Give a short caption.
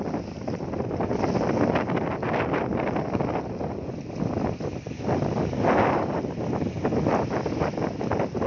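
Small sea waves washing and splashing over a shallow, seaweed-covered rocky shore in a steady, rolling wash, with wind buffeting the microphone.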